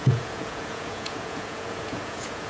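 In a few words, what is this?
webcam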